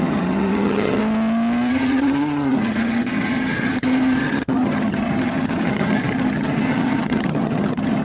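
Two-stroke sport motorcycle engine heard from the rider's seat. It revs up for about three seconds, drops sharply at an upshift, then holds a steady high-revving note as the bike pulls away. Wind noise runs underneath.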